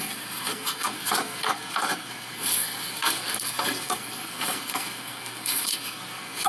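Irregular metal clicks and knocks, about a dozen sharp hits, as a Northstar engine's alternator is handled and wiggled among the surrounding parts from below.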